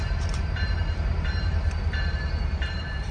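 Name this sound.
crossing bell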